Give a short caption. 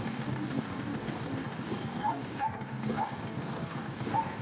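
Steam traction engine running as it drives slowly along, a steady mechanical din.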